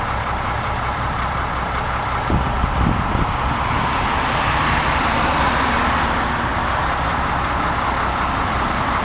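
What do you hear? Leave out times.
Road vehicle engines idling steadily.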